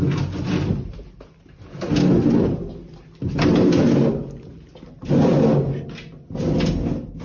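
Sheet-metal cabinet of a new 96% two-stage gas furnace scraping as it is shoved into place under the cooling coil. Five rasping scrapes of about a second each.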